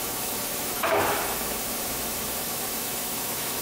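A single short clunk of a lathe headstock's speed-selector lever being shifted, about a second in, over a faint steady background.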